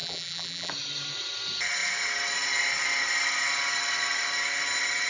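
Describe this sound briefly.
Aerosol can of spray adhesive hissing in two long sprays.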